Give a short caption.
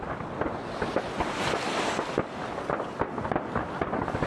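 Aerial fireworks shells bursting in quick, irregular succession, many sharp bangs overlapping, echoing off the nearby mountains. Sea waves wash steadily against the jetty underneath.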